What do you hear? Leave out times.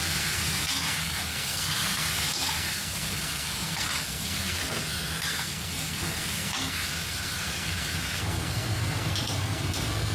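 Fish steaks sizzling as they fry in oil in a stainless steel wok, a steady hiss.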